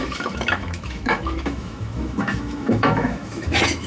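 A series of sharp metallic clinks and knocks from a small wood-burning stove being tended at its open door, as the firebox, grate and door are handled.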